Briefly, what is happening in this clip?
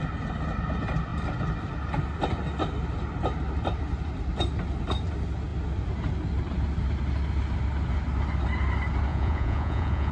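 Class 37 diesel locomotive 37109 and its Mk3 coaches passing on the rails.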